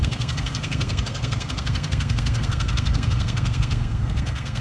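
Motorcycle engine idling close by: a steady low rumble with a fast, even ticking beat.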